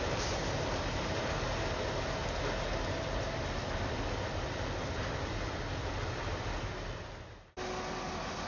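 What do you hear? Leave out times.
Heavy maize-harvesting machinery running steadily.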